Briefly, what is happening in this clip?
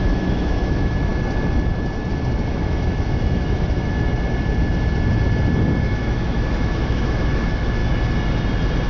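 Helicopter in flight heard from inside the cabin: a steady low drone from engine and rotor with a thin, constant high whine on top.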